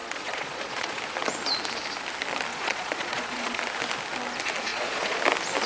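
Rain pattering on wet stone, a steady hiss full of small drop ticks that starts suddenly. A bird gives a short falling call about one and a half seconds in and again near the end.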